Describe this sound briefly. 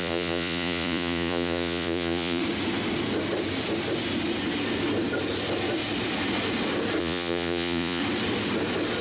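KRL Commuter Line electric multiple unit (ex-Japanese 205 series) passing close by.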